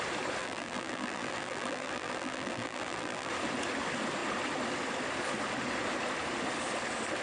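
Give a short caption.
Steady rush of flowing water.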